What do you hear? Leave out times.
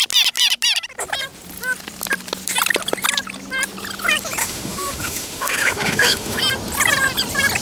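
Children's high-pitched shouts and laughter, with scattered sharp knocks among them.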